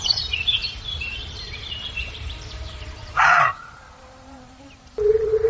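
Small birds chirping, then a single short, harsh bark from a roe deer buck about three seconds in. About five seconds in, a steady droning tone begins.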